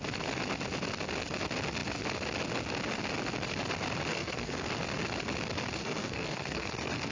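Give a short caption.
Caterham Roadsport race car at racing speed, heard from an onboard camera: the engine running hard under heavy wind rush on the microphone. The sound is loud and steady.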